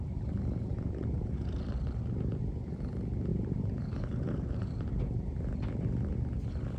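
Domestic cat purring in a low, steady rumble as a young cat suckles at an adult cat. A few faint clicks come through now and then, the clearest just before the end.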